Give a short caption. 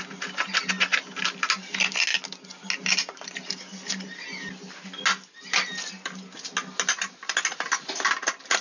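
Metal body parts and hand tools knocking, scraping and clinking in an irregular string of clicks and clanks as an old Honda Super Cub 50 is taken apart by hand.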